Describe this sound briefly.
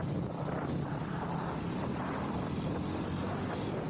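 Honda CRF X enduro motorcycle's single-cylinder four-stroke engine running steadily while riding, with no clear rev changes.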